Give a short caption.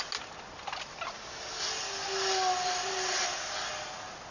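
Light clicks, taps and knocks of wood and metal being handled on a workbench as drilled pallet boards are worked onto threaded steel rods.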